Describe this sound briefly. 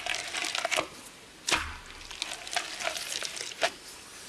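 Domestic fowl calling over and over, with a run of sharp knocks as a bamboo pole is pounded down into wet mud.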